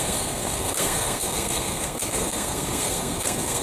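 Hand snips cutting through lemon balm stems: three sharp snips about a second and a quarter apart, over a faint steady outdoor hiss.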